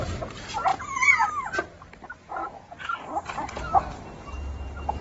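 Puppies eating from a shared bowl, with wet smacking and chewing noises. A short high whine from one of the puppies comes about a second in.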